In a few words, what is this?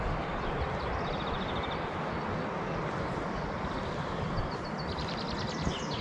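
birds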